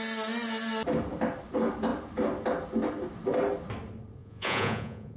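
Cordless right-angle die grinder cutting metal with a steady high whine, grinding fastener ends flush, stops abruptly about a second in. A run of lighter metallic knocks follows, then two short, sharp bursts near the end from a cordless impact driver drawing a fastener up tight.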